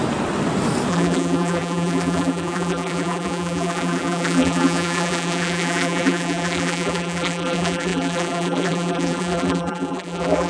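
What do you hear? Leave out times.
Model trains running on layout track under the steady din of a busy exhibition hall.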